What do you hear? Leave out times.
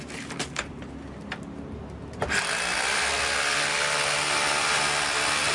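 Two rotary hammers, a Metabo UHE 2850 Multi and a Makita HR2810, hammer-drilling into a concrete block together.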